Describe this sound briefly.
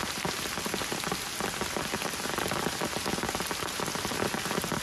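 Heavy rain falling steadily, a dense patter of many close drops striking surfaces.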